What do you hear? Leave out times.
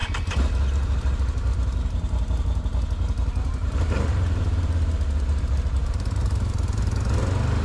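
Can-Am ATV engine running, a steady low rumble, with other engines of the riding group nearby.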